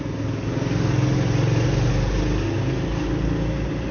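A low engine hum with a rumble under it, swelling about a second in and slowly easing off.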